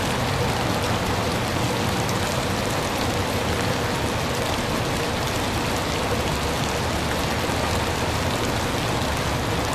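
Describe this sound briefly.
Steady patter of icy rain falling on puddles and wet grass.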